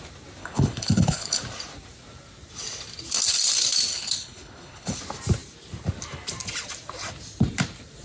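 Scattered knocks, clinks and scrapes of a climber on a via ferrata: boots striking and scuffing the rock and lanyard carabiners knocking on the steel cable, with a short rustling hiss about three and a half seconds in.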